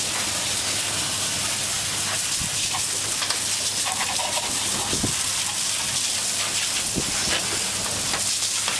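Boat's coiled washdown hose spraying water onto the deck: a steady hiss of spray hitting the deck, with a steady low hum underneath.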